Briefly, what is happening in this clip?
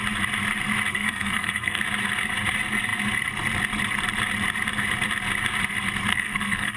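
Winged micro sprint car's engine running hard and steady under racing on a dirt oval, heard from inside the cockpit, with no let-up or clear revving changes.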